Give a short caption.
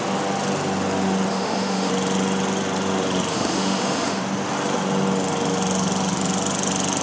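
Steady drone of a small motor running.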